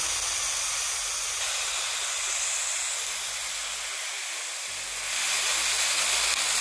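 Steady hiss of steam and sizzling as mandarin segments cook down between the hot plates of a waffle iron. The hiss eases a little in the middle and swells again about five seconds in.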